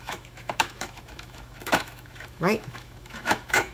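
Scattered light clicks and taps with a little rustling: plastic mechanical pencils and their packaging being handled.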